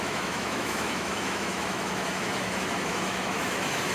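Sachet-packing machines running in a small factory: a steady mechanical noise with a constant low hum.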